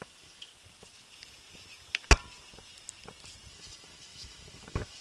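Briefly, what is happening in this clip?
Scattered small clicks and knocks as the socket end of a new gas-strut lift support is worked onto the liftgate's ball-joint stud.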